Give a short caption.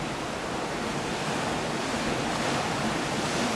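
Rough Pacific surf breaking and washing over coastal rocks.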